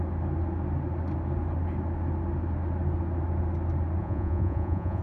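Steady drone of a Boeing 737-800 in flight, its CFM56-7B turbofan engines and airflow heard inside the cabin over the wing, with a deep hum and a few steady tones above it.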